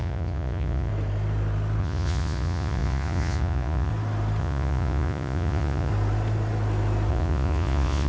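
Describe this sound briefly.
ASV RT-60 compact track loader's diesel engine running steadily under load as the machine crawls over a road of laid logs, with a few short knocks scattered through.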